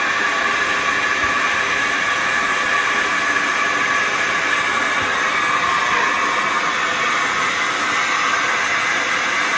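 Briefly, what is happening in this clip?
Agaro cordless air duster used as a blower, running steadily with an even hiss as it pushes air through its nozzle into the valve of an inflatable paddling pool.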